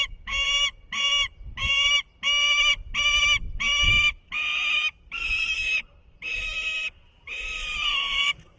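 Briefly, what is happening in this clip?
Young falcons at the nest screaming continuously.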